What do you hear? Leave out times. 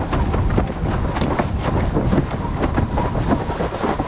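Strong wind buffeting an action-camera microphone, with water rushing and splashing, as on a windsurf board under sail.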